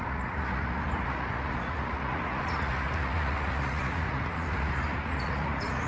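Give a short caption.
Steady outdoor hum of distant traffic.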